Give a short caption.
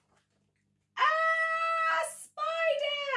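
A woman's playful, high-pitched drawn-out scream, 'Aaah!'.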